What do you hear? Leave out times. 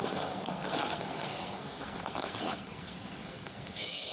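Plastic and cardboard retail packaging of an iPod touch case being handled and pried open: scattered small clicks and crackles.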